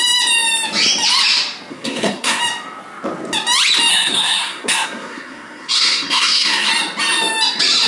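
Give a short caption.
A dog chewing a squeaky toy, setting it off in quick runs of short, high squeaks, with a couple of brief pauses.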